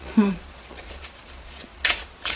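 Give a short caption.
Tarot cards being shuffled by hand.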